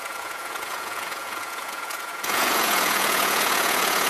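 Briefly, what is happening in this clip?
Milling machine face-milling a metal block with a face mill.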